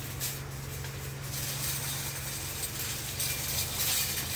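A steady low mechanical hum, like a motor or engine running, under a faint hiss.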